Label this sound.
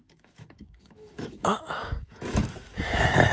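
wire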